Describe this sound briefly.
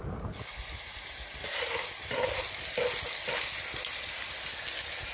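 Food frying in a hot pan.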